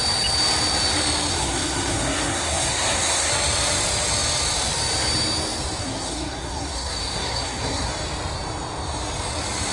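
Align T-Rex 450 electric RC helicopter in flight: the steady high whine of its brushless motor and gears over the whir of the rotors. It grows a little fainter between about five and a half and eight and a half seconds in, as the model flies farther off.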